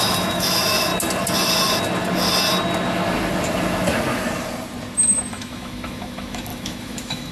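Hafco TM-26120G centre lathe spinning a large Caterpillar 777 suspension strut in its chuck, a whir that pulses a little under once a second. About three and a half to four and a half seconds in it runs down and stops, leaving only a faint steady hum.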